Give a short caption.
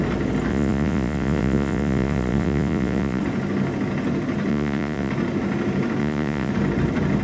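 Milling machine running an end mill at about 1600 RPM, roughing a recess out of a metal block with a steady cutting drone.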